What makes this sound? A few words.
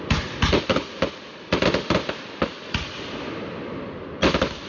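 fireworks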